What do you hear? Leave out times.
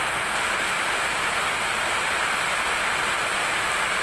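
A steady, even hiss.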